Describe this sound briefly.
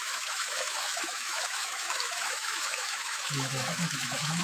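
Shallow rocky stream running and trickling steadily over stones.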